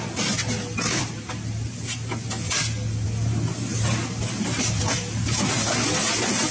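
Excavator's diesel engine running steadily, with several sharp metallic clanks and crunches as its hydraulic scrap shear grips and cuts scrap metal.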